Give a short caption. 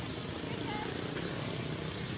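Steady low rumbling background noise with a fainter hiss above it, unchanging throughout, with no distinct event standing out.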